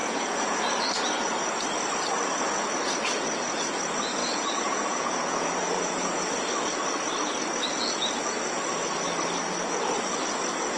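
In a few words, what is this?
insect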